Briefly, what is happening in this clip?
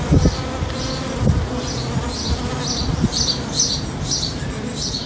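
Honeybees buzzing steadily as they crowd around water.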